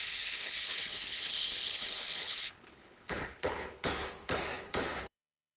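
Handheld gas torch hissing steadily as it heats a seized door-hinge pin, cutting off after about three seconds. Then five sharp hammer blows on a punch, metal ringing on metal, about half a second apart, driving at the stuck pin.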